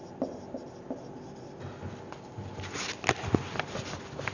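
Marker writing on a whiteboard: short taps and scratchy strokes, with a louder cluster of strokes about two and a half to three and a half seconds in.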